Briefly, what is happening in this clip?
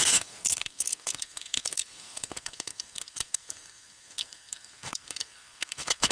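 Hand work on a van's rusted rear frame rail: irregular sharp metal clicks and clanks of tools and steel parts.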